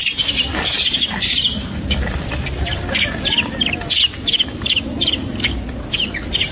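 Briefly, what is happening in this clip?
Bird chirping over and over.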